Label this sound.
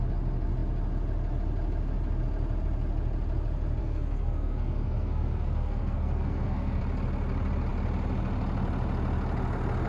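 diesel engine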